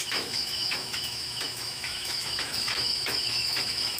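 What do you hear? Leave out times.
Crickets trilling steadily, with faint scattered clicks.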